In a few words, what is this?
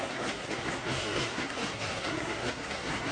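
passenger train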